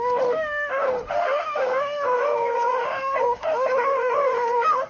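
A pack of beagles baying in full cry on a swamp rabbit's trail, several dogs' howling voices overlapping without a break.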